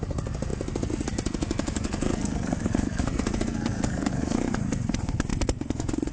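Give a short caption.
Trials motorcycle engine idling steadily close by, its firing pulses even throughout.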